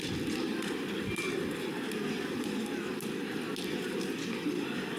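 Street crowd ambience: a low, steady murmur of people with scattered small clicks and taps.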